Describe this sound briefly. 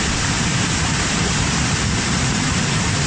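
Steady rushing of a small waterfall cascading down bare rock into a pool, with rain falling, and a few faint ticks.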